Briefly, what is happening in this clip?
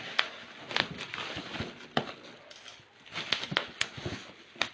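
Clear plastic stretch wrap and cardboard crinkling, crackling and rustling in irregular bursts as a wrapped box is handled and torn open.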